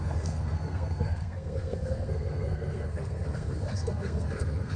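Steady low rumble of boat engines running, with people talking faintly over it.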